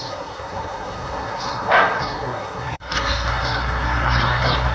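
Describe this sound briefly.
Small birds chirping over and over in the background.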